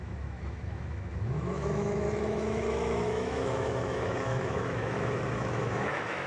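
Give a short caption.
Drag race cars' engines: low running at the line.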